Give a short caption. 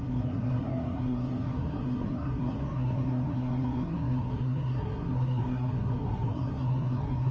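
Kawasaki Versys 1000 SE's 1,043 cc liquid-cooled inline-four accelerating at full throttle, heard from the rider's seat.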